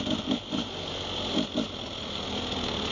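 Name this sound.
dirt bike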